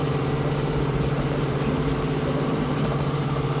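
Helicopter engine and rotor noise heard through the onboard microphone, a steady hum with a fast, even beat.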